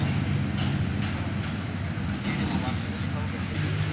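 A vehicle engine idling steadily, with faint voices of people talking in the background.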